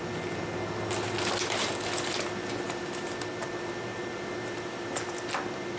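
Crinkling and rustling of a small plastic component bag being handled and opened, most active between about a half and two seconds in, followed by a few light clicks. A steady faint hum sits underneath.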